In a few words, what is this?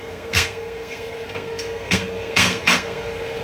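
toilet seat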